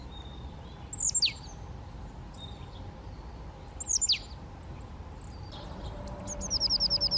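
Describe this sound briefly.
Eurasian nuthatch calls.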